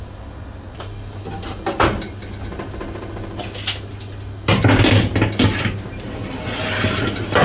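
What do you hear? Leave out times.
Kitchen handling sounds as egg wash is brushed onto bread rolls on a metal baking tray: a pastry brush clinking against a small metal cup and tapping on the tray, in scattered sharp clicks.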